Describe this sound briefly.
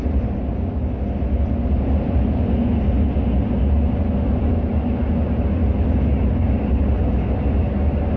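Cabin sound of a city seat bus on the move: a steady low rumble of engine and road noise with a constant engine hum.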